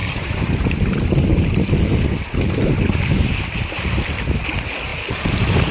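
Wind buffeting the microphone: a heavy, gusting rumble that swells and dips, over a lighter hiss of wind and water on the open shore.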